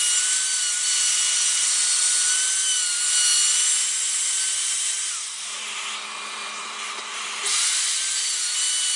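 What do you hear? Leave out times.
Small handheld router whining at high speed as its bit cuts a pickup cavity into a wooden guitar body, guided by a routing template.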